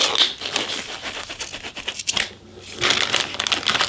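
Gloves being handled and unwrapped: plastic packaging crinkling and rustling, with a few sharp clicks.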